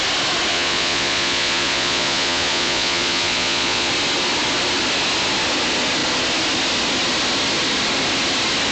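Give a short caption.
Harrier jump jet's single Pegasus vectored-thrust turbofan running at hover power close overhead, a loud, steady jet noise as the aircraft hovers and descends vertically to land.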